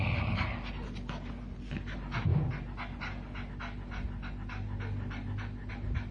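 A small dog panting quickly, about four breaths a second, while play-biting a gloved hand; a short louder huff opens it.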